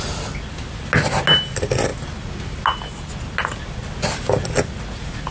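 Sugar pouring softly into a stainless steel saucepan, then about six sharp clinks and knocks of a ceramic measuring cup against the pan, two of them ringing briefly.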